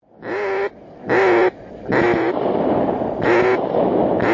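A series of loud duck quacks: five separate calls about half a second each, starting half a second in after a brief silence, over a steady rushing noise from about two seconds in.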